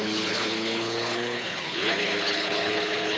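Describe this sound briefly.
A vehicle engine accelerating.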